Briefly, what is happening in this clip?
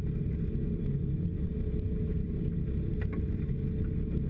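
Snowmobile engine running steadily while riding across snow.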